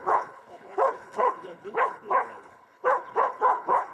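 Hunting dog barking repeatedly: short barks in spaced pairs, then a quicker run of about four barks a second near the end.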